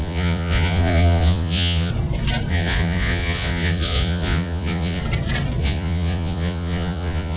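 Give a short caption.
Puppy eating dry kibble from a stainless steel bowl.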